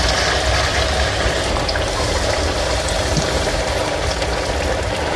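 Corn fritter batter sizzling and crackling in hot oil in an aluminium wok, with a brief knock near the start.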